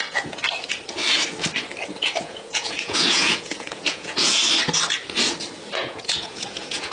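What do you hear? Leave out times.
Close-miked eating: wet chewing, lip smacks and gnawing as meat is pulled off goat rib bones by hand and mouth, with many short sharp clicks.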